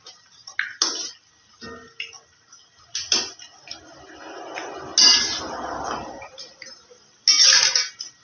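Perforated metal skimmer clinking and scraping against a metal wok while prawn fritters are turned in frying oil. There are several separate knocks, the loudest about five seconds in and another group near eight seconds, with scraping in between.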